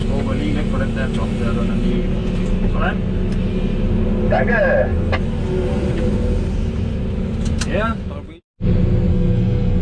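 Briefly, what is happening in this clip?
Volvo EC380E excavator's diesel engine running steadily under load, heard from inside the cab, with a few short knocks.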